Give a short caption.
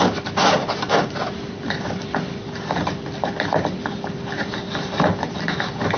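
Plastic side case of an Oregon electric chainsaw being worked loose by hand: faint, scattered clicks, taps and scrapes of plastic on plastic and metal.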